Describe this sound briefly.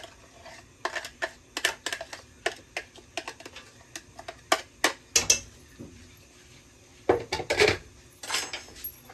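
A knife scraping and tapping chopped masala out of a plastic chopper bowl into a stainless steel pot: many quick, irregular clinks and knocks in clusters, with a short pause before a last burst.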